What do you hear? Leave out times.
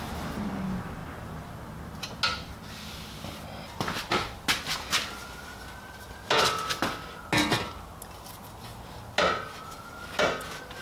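Sharp metal clanks and knocks, a dozen or more with a short ring, as a Honda Gold Wing GL1100's exhaust header pipe and chrome muffler are handled and fitted together. Faint squeals that rise and fall come in between them.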